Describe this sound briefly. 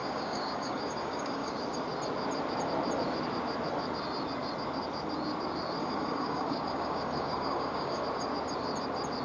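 Outdoor ambience of insects trilling: a steady high shrill note with runs of quick repeated chirps that come and go, over a constant rushing background noise.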